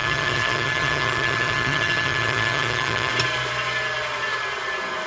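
Electric dental lathe motor running with a cloth buffing wheel spinning on its tapered spindle, a steady hum with a whine. A click about three and a half seconds in, then the whine falls steadily in pitch as the motor coasts down.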